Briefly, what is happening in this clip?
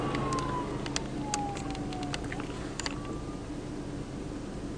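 Emergency vehicle siren wailing in slow rising and falling sweeps over a steady low engine hum.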